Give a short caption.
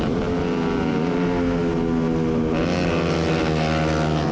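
Racing motorcycle engine of a 250 cc class bike heard onboard, running hard at high revs with a steady wind hiss on the microphone.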